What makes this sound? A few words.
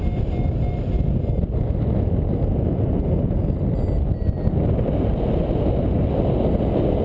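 wind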